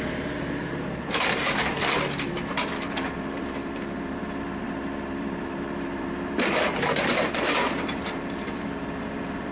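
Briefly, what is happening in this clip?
Komatsu PC40MR-2 compact excavator's diesel engine running steadily while the boom and arm are worked, with several short bursts of mechanical clatter.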